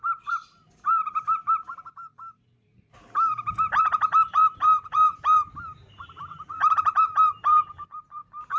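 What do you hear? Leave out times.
Female zebra dove (perkutut) singing: repeated phrases of rapid staccato cooing notes, separated by short pauses, some phrases louder than others.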